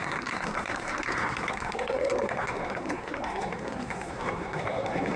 applause cheer medium crowd ext close outdoor festival performance
applause, cheer, close, crowd, ext, festival, medium, outdoor